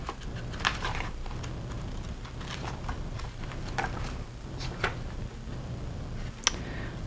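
Thin paper diary pages in a ring-bound Filofax organizer being turned by hand: soft, separate rustles and flicks, several page turns with short gaps between them.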